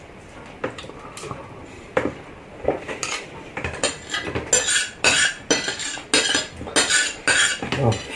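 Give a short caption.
Metal knives and forks clinking and scraping on ceramic dinner plates as food is cut and eaten.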